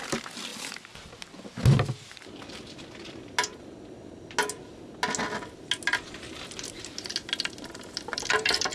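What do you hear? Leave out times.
Crinkle-cut french fries deep-frying in a small metal pot of oil.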